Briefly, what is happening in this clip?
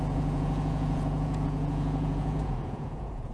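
1964 Volkswagen Beetle's air-cooled 1500cc flat-four engine idling steadily, with its leaking vacuum advance lines replaced.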